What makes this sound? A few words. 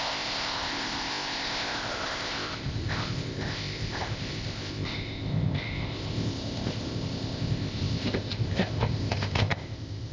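hiss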